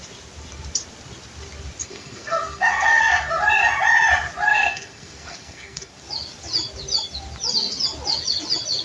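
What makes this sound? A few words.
rooster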